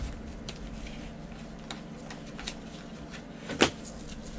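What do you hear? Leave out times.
Trading cards and a card pack handled with gloved hands.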